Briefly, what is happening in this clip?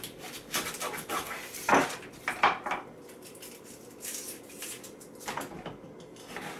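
A knife cutting an onion into chunks on a cutting board: a few irregular scraping and knocking strokes.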